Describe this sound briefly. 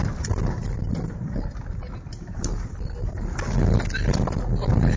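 A car driving on an unpaved dirt road, heard from inside the cabin: engine and tyres make a loud, steady low rumble.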